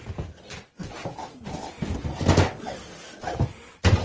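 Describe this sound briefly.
Scattered thumps and knocks of a Rottweiler moving about and rearing up against a refrigerator in a small room.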